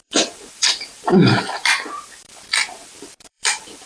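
Close-miked eating sounds of fufu and banga soup: wet lip smacks and chewing clicks about once a second. A louder short low throat sound comes about a second in.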